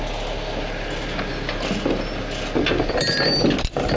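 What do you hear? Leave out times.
Steel rigging chains clinking and rattling in irregular bursts as they are handled and hooked to a lifting block, over a heavy tow truck's engine running steadily.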